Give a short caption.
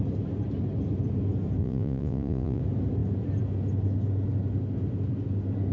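Steady drone of an ATR 72-500's twin PW127 turboprop engines and propellers heard inside the passenger cabin. It is a deep, even hum with a faint steady whine above it.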